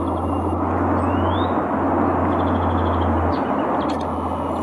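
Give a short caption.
Small songbirds chirping.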